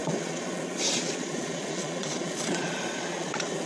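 Small propane jet-boiler stove burning with a steady, even rush. A few light clicks and knocks of gear being handled cut through it, the sharpest about three and a half seconds in.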